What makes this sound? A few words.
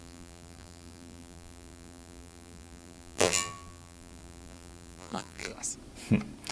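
air rifle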